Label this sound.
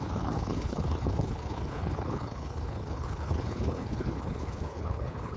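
aircraft engine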